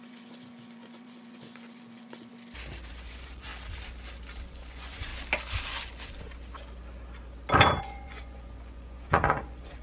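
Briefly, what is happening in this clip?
Kitchen knife slicing through a kimbap roll, its blade knocking on a wooden cutting board in a run of short sharp taps. Later come a few louder knocks and clinks of dishes being handled.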